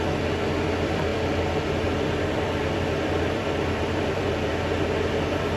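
Steady fan-type noise with a low hum, even and unchanging, with no knocks or clicks standing out.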